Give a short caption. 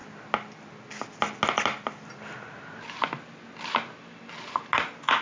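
Chef's knife cutting a half onion on a wooden chopping board: scattered light taps of the blade through the onion onto the board as the onion is scored.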